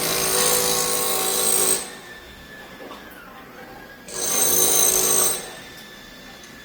Soundscapes > Urban
Street ambience with a jackhammer from a construction site across the street. Urban outdoor work noise, steady and loud. Recorded from inside an apartment with an open window, facing a construction site across the street. No traffic or voices audible. Recorded from my place with a smartphone microphone (Samsung Galaxy S22).